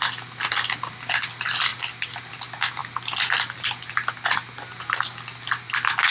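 Foil wrapper of a 2016 Panini Playbook football card pack being handled and pulled open: a run of crisp crinkling crackles, louder and denser near the end.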